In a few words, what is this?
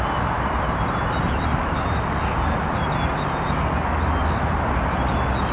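ambience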